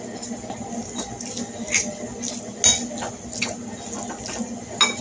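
Metal fork stirring and mashing shredded chicken on a ceramic plate: soft scraping, with sharp clinks of metal on the plate about two and three seconds in and twice near the end.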